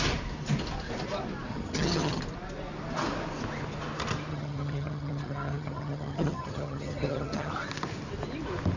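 Indistinct voices with scattered knocks and clunks and a steady low hum.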